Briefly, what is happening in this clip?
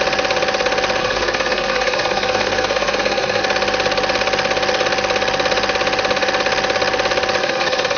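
Home-movie film projector running: a steady mechanical whir with a constant hum, unchanging in level.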